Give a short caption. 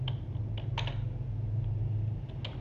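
Typing on a computer keyboard.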